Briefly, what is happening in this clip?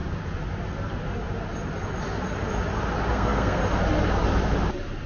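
Busy railway station ambience.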